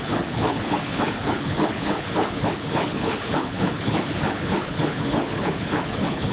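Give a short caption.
Tweetsie Railroad No. 190, a narrow-gauge 2-8-2 steam locomotive, running under steam as heard from inside its cab: a constant steam hiss with a steady rhythmic beat.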